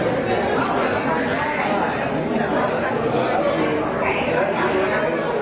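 Indistinct chatter of many people talking at once, overlapping voices at a steady level with no single voice standing out.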